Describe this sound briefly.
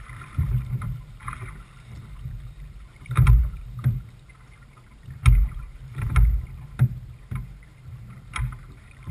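A J/24 keelboat under sail through chop.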